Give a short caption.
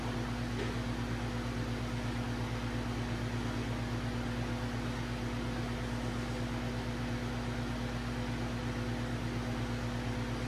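Steady hiss of an oxy-acetylene torch flame heating copper for silver soldering, over a constant low mechanical hum.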